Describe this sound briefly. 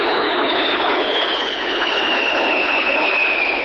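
Boeing B-52 Stratofortress's eight jet engines as the bomber flies past and away: a steady rush of jet noise with a high whine that slides down in pitch throughout.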